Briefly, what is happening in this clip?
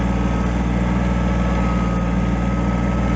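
Kubota tractor's diesel engine running steadily under load as its front blade pushes deep snow.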